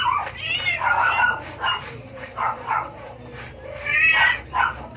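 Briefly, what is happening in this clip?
Very young kittens mewing.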